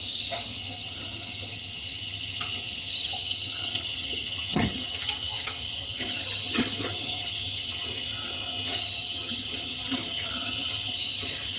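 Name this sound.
hiss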